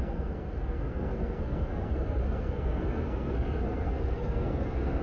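Background noise of a large railway station concourse: a steady low rumble with a dull hiss over it, no single event standing out.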